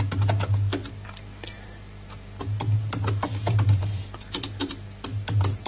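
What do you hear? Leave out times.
Computer keyboard typing.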